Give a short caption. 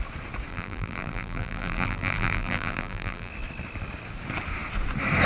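Wind on the microphone and choppy sea water against a plastic fishing kayak, as a steady rushing noise.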